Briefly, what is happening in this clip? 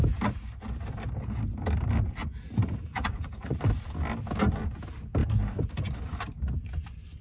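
Irregular clicks, taps and rustling of hands pressing thin EL wire into the gaps of a car's plastic dashboard trim.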